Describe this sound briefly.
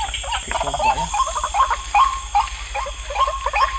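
Frogs calling in a dense chorus of short, rapidly repeated croaks, over a steady high-pitched buzz.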